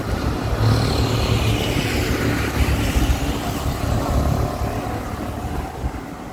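A motor vehicle passing by. Its sound swells about a second in and fades away toward the end.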